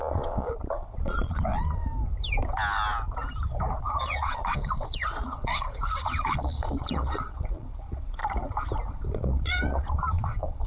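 Pilot whales vocalising: many high whistles that swoop up and down, mixed with quick trains of clicks, over a steady low rumble.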